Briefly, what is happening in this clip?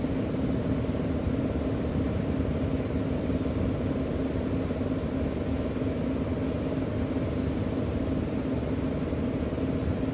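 A large engine or heavy machinery running steadily: an even, low drone with a strong deep hum.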